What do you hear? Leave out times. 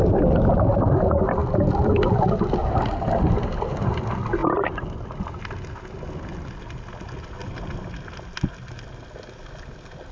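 Underwater sound in a diver's camera.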